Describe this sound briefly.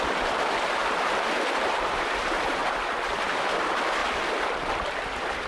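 Bow wave of a sailing yacht under sail, water rushing and splashing along the hull as it cuts through choppy sea.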